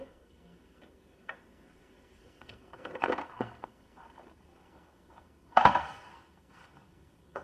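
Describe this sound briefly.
Kitchen cabinet door opening and glass condiment bottles and a clear plastic bin being handled: scattered knocks and clatters.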